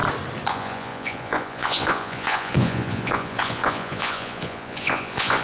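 Table tennis ball being struck back and forth in a rally, a string of sharp, irregular clicks off the bats and the table. A hard, loud crack of a powerful hit comes near the end.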